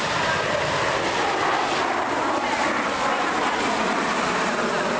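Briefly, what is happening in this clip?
Jet noise from a formation of Aermacchi MB-339 PAN jet trainers flying past, their Viper turbojets making a steady, even rush that holds level throughout.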